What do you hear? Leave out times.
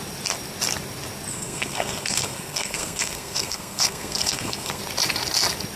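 A cat licking and nibbling the salt off a salted rice cracker (senbei): faint, irregular wet clicks and small crunches.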